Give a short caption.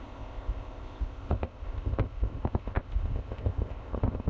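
Wind buffeting the microphone as a steady low rumble.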